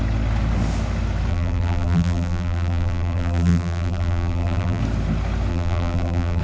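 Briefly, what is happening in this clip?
A 90 hp outboard motor running steadily as the boat moves along at trolling speed, with the wash of water along the hull and wind on the microphone.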